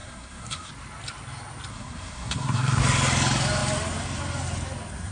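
A motor vehicle passing outside, heard from inside a car: its rumble swells to the loudest point about three seconds in, then fades away. Small clicks of someone chewing run throughout.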